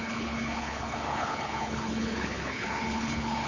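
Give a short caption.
Sanitaire commercial upright vacuum cleaner running steadily with a motor whine as it is pushed over carpet, with occasional light crackles as grit is sucked up.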